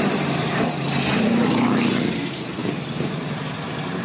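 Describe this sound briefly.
Heavy trucks rolling past in a convoy with their diesel engines running, and truck horns sounding in groups of short blasts.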